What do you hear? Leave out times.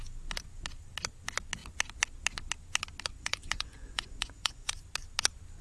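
A spoon stirring and scraping a sauce in a small bowl, making rapid, irregular clicks and light scrapes.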